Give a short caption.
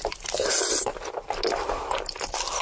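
Close-miked ASMR eating sounds of a mouthful of baked lasagna being chewed, with many small irregular clicks and smacks.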